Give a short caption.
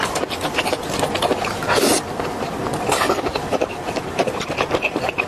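Close-miked wet eating sounds: sauce squelching between the fingers as pieces of seafood are pulled apart, with chewing and sucking, a constant run of small clicks and smacks.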